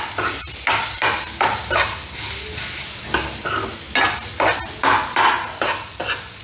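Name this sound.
stirring spoon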